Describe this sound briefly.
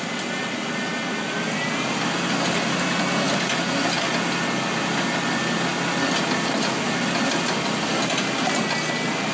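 1986 Jeep CJ7's engine running steadily, driving a PTO-powered auger drill rig as it bores into sandy soil, with a thin high whine over the drone.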